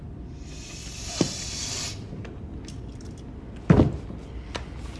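A short hiss lasting about a second and a half, followed about two seconds later by a single dull thump.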